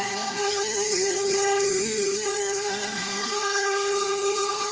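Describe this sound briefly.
CNC router's high-speed spindle whining at a steady high pitch while its bit cuts through a wood panel, with a hiss of cutting on top.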